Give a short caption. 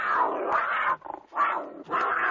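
A big cat snarling and growling in repeated rough snarls.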